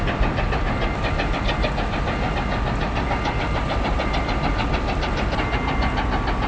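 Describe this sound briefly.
Tugboat's diesel engine running steadily, heard from on deck, with a fast even firing beat and a steady hum above it.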